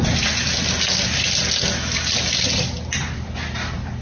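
Kitchen tap running as hands are washed under it, a steady rush of water that cuts off about three seconds in.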